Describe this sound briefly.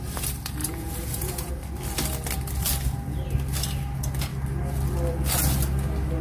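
Bamboo stems and dry leaves rustling and crackling as they are pushed and pulled by hand, with two sharp snaps.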